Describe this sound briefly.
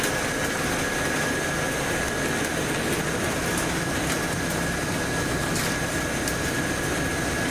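Volvo B8RLE bus running, heard from inside the cabin: a steady diesel engine and road rumble, with a constant high whine and small scattered rattles.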